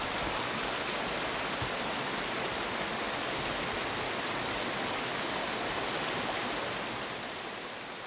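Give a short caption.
A rocky mountain creek running over stones.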